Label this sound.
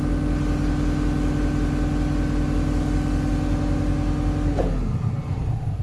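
truck engine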